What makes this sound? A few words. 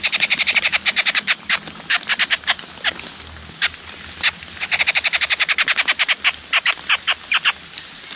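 animal call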